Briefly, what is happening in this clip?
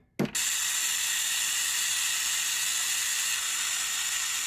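A white plastic-headed mallet taps a silver ring band in runs of quick light strikes.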